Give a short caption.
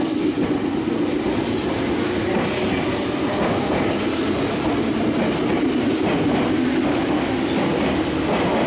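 Meitetsu 6500 series electric train, two sets coupled, moving out along the platform.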